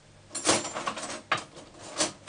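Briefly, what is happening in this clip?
Kitchenware being handled on the counter.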